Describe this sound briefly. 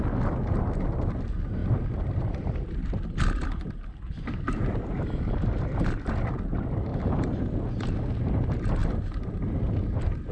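Mountain bike riding down a dirt singletrack: tyres rolling over dirt and rocks, with wind noise on the microphone and frequent short knocks and rattles from bumps.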